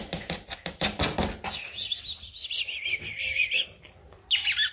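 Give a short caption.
Kittens' claws scratching and clicking on a hard cat-tree compartment.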